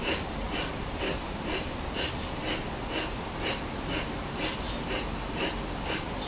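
Kapalabhati breathing: short, forceful exhalations pushed out through the nose in a steady rhythm of about two a second, faint.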